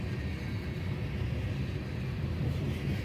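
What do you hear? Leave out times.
A freight train of railroad tank cars rolling past close by. Its steel wheels rumble and clack steadily on the rails without a break.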